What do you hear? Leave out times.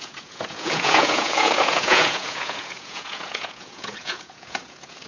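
Ice crunching and clinking in repeated bursts as a hand scoops and shoves it aside in a plastic cooler to uncover chilled whole chickens.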